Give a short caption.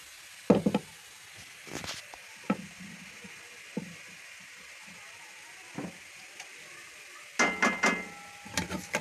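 Sliced onions frying in hot oil in a metal pan, with a steel ladle knocking, clinking and scraping against the pan as they are stirred.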